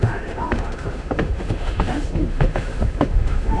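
Footsteps knocking on wooden stair treads as several people climb, under people's voices talking.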